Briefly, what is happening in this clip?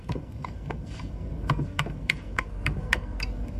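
Metal spoon clicking against a ceramic bowl as it beats duck eggs and fish roe together.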